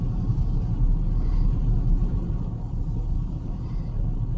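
Low, steady rumble of a fire truck's engine running, powering the water spray from the aerial ladder.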